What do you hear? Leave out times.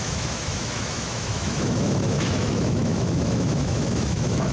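Heavy rainstorm: a steady rushing hiss of pouring rain in strong gusting wind.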